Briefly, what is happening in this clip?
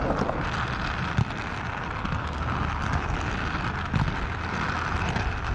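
Skate wheels rolling steadily over smooth concrete, a continuous rumbling hiss with a few sharp clicks scattered through it.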